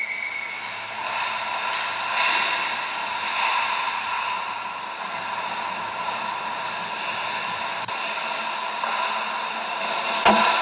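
Ice rink ambience during a hockey game, a steady hiss. Near the end two loud sharp knocks, under half a second apart, with a short ringing after each.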